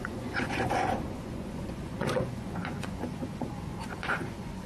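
Small plastic toy figurines being handled and set down on a tabletop: a few light taps and rubbing sounds, the clearest about two seconds in and another a little after four seconds.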